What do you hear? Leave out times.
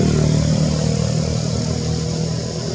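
Engines of passing motor vehicles.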